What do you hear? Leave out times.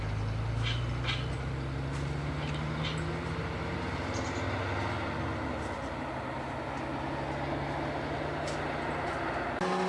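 Low engine hum of a recovery truck moving off.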